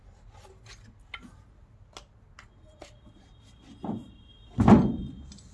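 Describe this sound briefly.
Light metallic clicks and taps of parts being handled.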